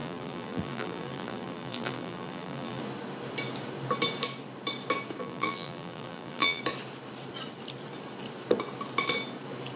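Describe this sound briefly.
Metal spoon and fork clinking and scraping against a ceramic plate.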